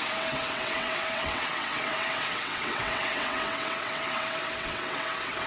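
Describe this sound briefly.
iwoly V600 corded stick vacuum running steadily, its small brush attachment working over sofa upholstery: an even rush of suction air with a steady motor whine.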